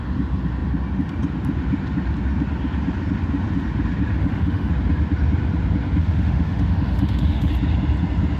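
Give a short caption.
Diesel locomotive approaching, its low engine rumble growing steadily louder.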